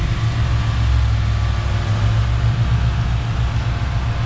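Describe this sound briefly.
Outdoor ambience: a steady low rumble.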